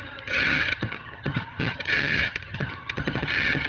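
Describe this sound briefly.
Fireworks going off: a rapid scatter of sharp pops and crackles.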